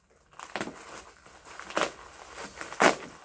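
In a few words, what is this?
bubble wrap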